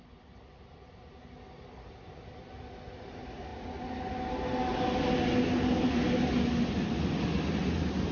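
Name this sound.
freight train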